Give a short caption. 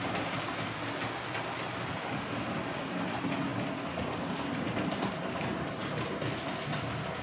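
H0 scale model trains running on the layout's track: a steady, rain-like crackle of metal wheels rolling over the rails, with many fine clicks.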